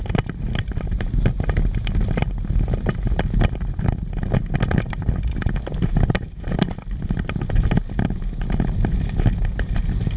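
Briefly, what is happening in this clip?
Truck driving along a rough dirt road, heard from its open cargo bed: a steady low engine-and-road rumble with constant rattling and jolts from the bumps.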